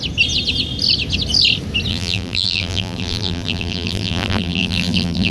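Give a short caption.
Newborn chicks peeping: a dense, continuous stream of rapid high-pitched chirps.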